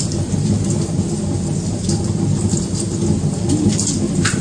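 Wood fire crackling: scattered sharp pops and snaps over a steady low rumble, with a louder snap near the end.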